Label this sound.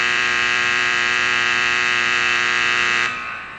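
buzzer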